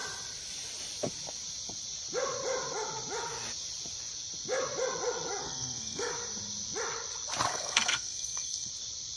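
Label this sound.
dog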